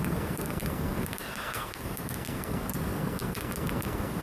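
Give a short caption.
Small fire of damp sticks and tinder crackling and popping as it catches.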